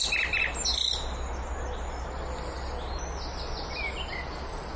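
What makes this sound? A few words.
blackbird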